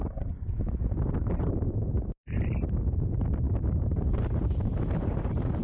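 Heavy wind buffeting the microphone as it moves along a road, a steady low rumble, cut off for an instant about two and a half seconds in.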